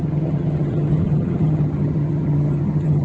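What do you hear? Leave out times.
Car driving, heard from inside the cabin: a steady low engine and tyre rumble on the road.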